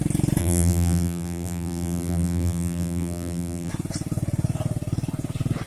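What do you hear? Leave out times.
Small motorcycle engine running under load as the bike hauls a rack of oil palm fruit bunches over a rough track.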